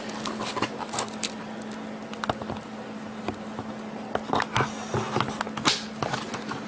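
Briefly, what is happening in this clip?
Handling noise: scattered light clicks and knocks.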